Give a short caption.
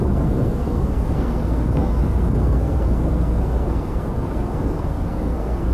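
Steady low rumble of a diesel-hauled commuter train rolling past across the river.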